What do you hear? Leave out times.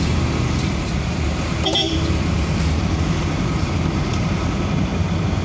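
Steady vehicle engine and road noise from a vehicle driving along a street.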